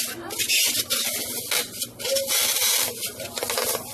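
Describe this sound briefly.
A block of craft foam being cut with scissors and pushed into a tin bucket.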